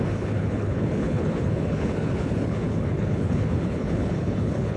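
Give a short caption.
Steady rushing din of engine, tyre and wind noise from a vehicle on the move while it overtakes trucks on the road.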